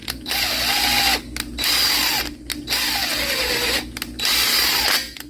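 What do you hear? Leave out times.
A cordless DeWalt drill-driver spinning a thread chaser through the head bolt holes of a V8 engine block, cleaning out grease and debris. It runs in about a dozen short spurts, its motor pitch rising and falling each time it speeds up and slows.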